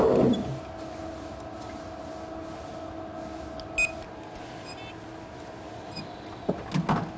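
A barcode scanner beeps once, briefly and sharply, as its red laser reads a vehicle barcode label. Before it, a loud rumble cuts off about half a second in, leaving a low steady hum, and a few short knocks come near the end.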